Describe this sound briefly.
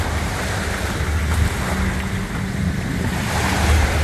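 A breeze buffeting the phone's microphone in uneven low rumbles, over the steady wash of the sea.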